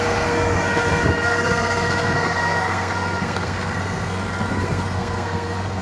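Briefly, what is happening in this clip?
Farm machine engines running steadily while a combine harvester's unloading auger discharges paddy into a carrying tank.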